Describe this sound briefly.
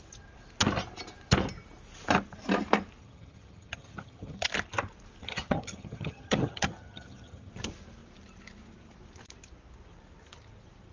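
Cleaver chopping a whole raw chicken on a wooden chopping block.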